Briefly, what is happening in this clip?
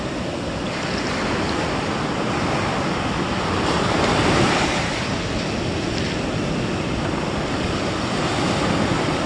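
Sea waves breaking close to shore and washing up over a sandy beach.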